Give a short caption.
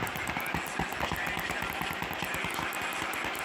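Fingernails tapping and scratching on a plastic DVD case.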